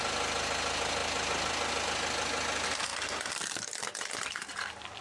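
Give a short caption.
A car tyre rolling over plastic toys and crushing them, with sharp cracks and crunching of breaking plastic in about six separate bursts. Between the bursts a car engine idles steadily.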